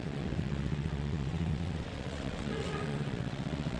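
Automatic scooter's engine running steadily while riding, with wind and road rumble on the helmet camera's microphone. A brief faint tone sounds about three seconds in.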